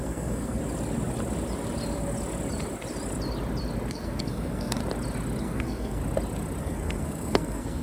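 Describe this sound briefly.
Low steady rumble of a train.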